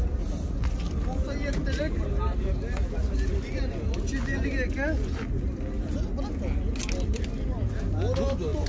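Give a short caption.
Several people talking in the background, none close to the microphone, over a steady low rumble, with a few faint clicks.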